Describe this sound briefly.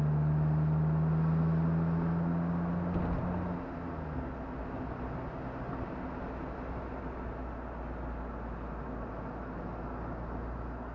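Car engine and road noise heard from inside the cabin while driving.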